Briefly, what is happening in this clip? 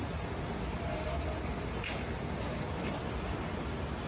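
Freight train of flat wagons loaded with lorries rolling past at a steady pace, a continuous low rumble of wheels on rail.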